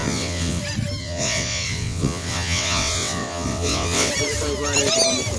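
A large flock of birds calling all at once, many short overlapping calls in a dense chorus, over a steady low hum.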